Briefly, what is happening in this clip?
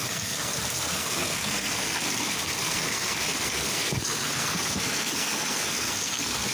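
Water gushing steadily down through a street storm drain grate as the leaves and debris clogging it are cleared.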